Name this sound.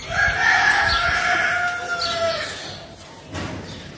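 rooster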